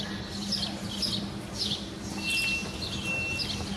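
A small bird chirping repeatedly, short high chirps that each sweep downward, about two a second, over a steady low hum. A thin steady high tone joins about halfway through.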